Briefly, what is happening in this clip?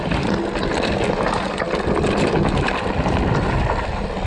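Mountain bike rolling down a rocky singletrack trail: tyres crunching over loose stones and the bike rattling with many small knocks.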